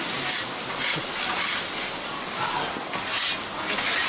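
Scythes swishing through long grass in short, sharp strokes: three or four about half a second apart, a pause, then two more near the end.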